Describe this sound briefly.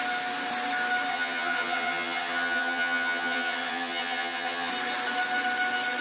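CNC router spindle running with a steady high whine as its cutter carves patterns into a hardwood panel, with the hiss of the bit cutting the wood.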